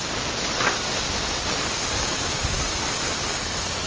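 Smashed 80-20 ground beef patties and chopped pancetta sizzling steadily on a hot griddle, a continuous hiss of fat and moisture frying.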